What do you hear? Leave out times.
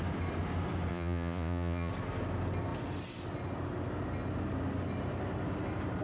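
EMD F40PH diesel locomotive pulling a Coaster commuter train away from the station, its 16-cylinder engine running hard under load as it accelerates past, with a thin high whine rising in pitch.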